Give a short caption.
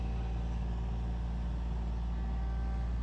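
Takeuchi TB325R mini excavator's diesel engine running steadily under load as the machine digs.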